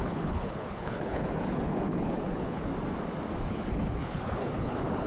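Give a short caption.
Surf washing onto the beach, with wind buffeting the microphone in a low, uneven rumble.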